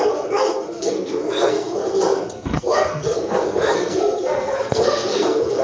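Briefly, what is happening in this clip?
Dogs barking and yipping steadily in an animal-shelter kennel, with a couple of short lulls.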